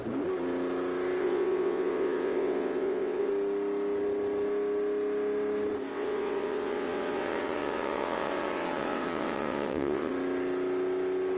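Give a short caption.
Porsche 910 race car's engine heard from inside the open cockpit, running at moderate revs at low speed. Its pitch rises and falls with the throttle, with several brief dips as the driver changes gear.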